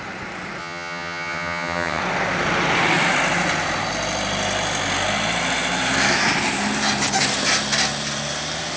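Fiat light fire-rescue van driving past with no siren: its engine and tyre noise swell as it approaches, pass close about six seconds in, then fade. A few sharp clicks come just after it passes.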